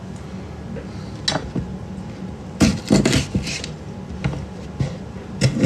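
Kitchen knife cutting a red sweet pepper on a plastic cutting board: sharp knocks of the blade against the board, a quick run of them about two and a half seconds in and the loudest near the end.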